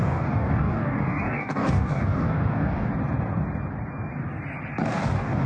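Explosions recorded on a phone during a night strike: a continuous loud, distorted rumble with a sharp crack about one and a half seconds in, turning harsher and brighter about four and a half seconds in.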